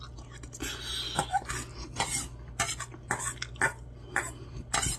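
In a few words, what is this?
spoon and bowl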